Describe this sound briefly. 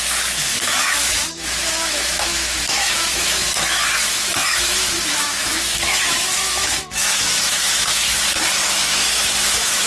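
Shrimp paste (alamang) sautéing in a nonstick frying pan: a steady sizzle.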